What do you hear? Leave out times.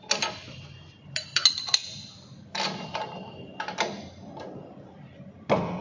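Irregular sharp metallic clinks and knocks from a steel bar worked against a car's rear wheel hub and drum brake assembly, about ten strikes, some ringing briefly.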